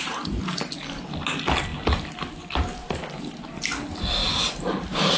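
Close-miked eating sounds: wet chewing and mouth smacking, with fingers working through curry-soaked rice and scattered small clicks.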